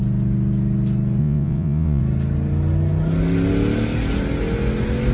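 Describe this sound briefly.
Turbocharged LS V8 in a BMW E36, heard from inside the cabin: a steady droning cruise.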